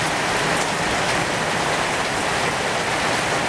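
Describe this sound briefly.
Heavy thunderstorm rain falling on the leaves of a flowering pomegranate tree, a steady, even hiss that stays unchanged throughout.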